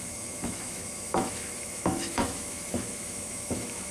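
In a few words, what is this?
spatula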